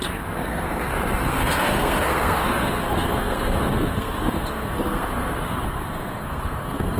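Wind buffeting the microphone and road rumble from a camera on a moving bicycle, with traffic going by on the road and a swell of vehicle noise about one and a half seconds in.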